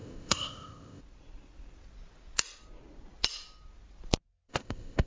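Sharp knocks of a metal spoon struck hard against a glass bowl of water: a few single knocks spaced about a second apart, the first ringing briefly, then a quicker run of four near the end.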